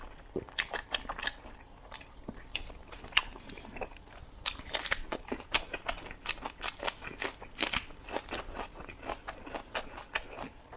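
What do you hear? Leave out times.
A man chewing mouthfuls of braised pork belly and rice, heard up close as a quick, irregular run of mouth clicks.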